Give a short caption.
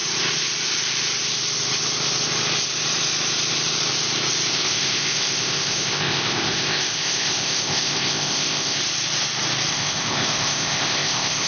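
Steady, loud hiss of a KM Crackjet II hot compressed-air lance blasting into an asphalt crack to clean and dry it, with the steady drone of the running machinery underneath.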